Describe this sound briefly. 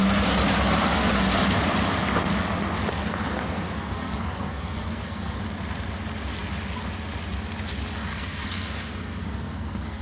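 Ford F-150's 5.0L V8 idling steadily.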